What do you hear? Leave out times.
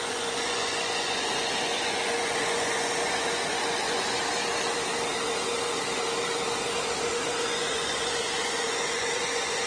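Handheld hair dryer running steadily: a constant hum under a rush of air, the upper part of the sound wavering as it is swept back and forth to dry wet acrylic paint on a canvas.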